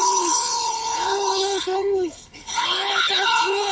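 A toddler squealing with laughter while being tickled: long, high-pitched held squeals, broken by a short pause about halfway through.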